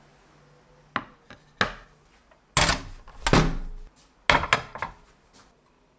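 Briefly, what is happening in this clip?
A portable gas stove being handled and lit and a frying pan set on its grate: two sharp clicks.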